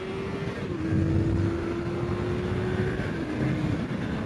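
Honda CBR650R inline-four engine pulling under way, its pitch creeping up and stepping down twice as it shifts up, over wind rush on the helmet microphone.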